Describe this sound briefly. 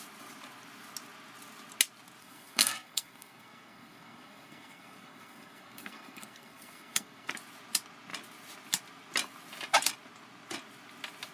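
Hand-held multi-blade meat tenderizer punched again and again into a raw beef steak, each stroke a sharp click or tap as the blades go through the meat and strike the wooden cutting board.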